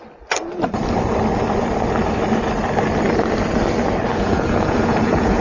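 Steady rushing noise of a mountain bike running fast down a dirt trail, Specialized Stumpjumper on 2.8-inch 27.5+ tyres: tyre roll and air rushing past the mic, starting abruptly about half a second in.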